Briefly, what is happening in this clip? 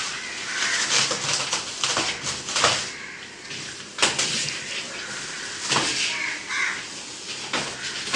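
Plastic bubble wrap and packing tape being pulled and torn off a large flat package, with irregular crinkling and crackling and sharp snaps.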